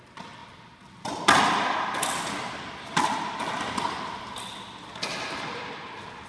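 Racquetball rally: the ball smacked by racquets and rebounding off the walls and floor of an enclosed court, a string of sharp hits that echo, the loudest a little over a second in.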